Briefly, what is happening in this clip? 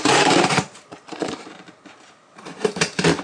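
Cardboard shipping box being opened by hand: the packing tape slit and pulled off and the flaps torn open, in irregular bursts of scraping, tearing and rustling with short pauses between.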